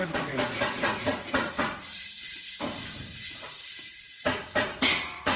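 Smoked tea leaves being pan-fried by hand in a large metal pan, the hand sweeping and tossing them against the pan in rhythmic strokes about three a second. The strokes pause for a couple of seconds midway, then pick up again.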